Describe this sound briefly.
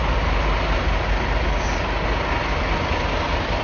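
Parked fire engine's diesel engine idling: a steady low rumble under an even hiss, with a faint steady whine over it.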